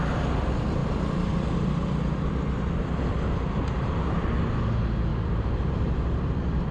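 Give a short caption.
Motorcycle engine running steadily at cruising speed, with continuous wind and road noise from riding.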